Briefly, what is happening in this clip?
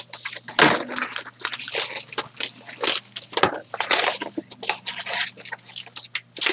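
Plastic shrink-wrap crinkling and tearing as a sealed box of hockey cards is unwrapped and its cardboard opened, the packs sliding out: a run of irregular crackles, rustles and scrapes with a few sharp clicks.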